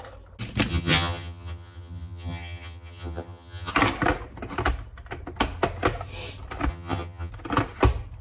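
Irregular hard-plastic clicks and knocks as a personal smoothie-maker bottle has its blade lid screwed on and is turned over and fitted onto the motor base. The blender motor is not running.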